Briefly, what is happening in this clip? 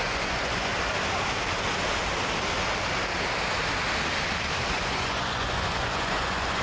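A large public fountain's many water jets splashing steadily into the basin.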